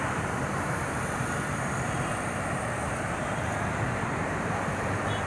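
Steady road traffic noise from cars passing on a wide city road.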